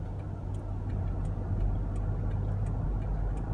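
Car interior while driving on a highway: a steady low rumble from the engine and the road, with faint, light ticks scattered a few times a second.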